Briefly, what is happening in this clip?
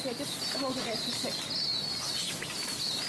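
Short, high, chirping bird calls repeat throughout.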